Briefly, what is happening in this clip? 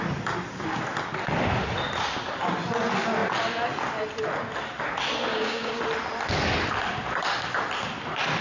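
Table tennis ball clicking rapidly back and forth off the rackets and the table during rallies, with pauses between points. Background chatter of voices carries on underneath.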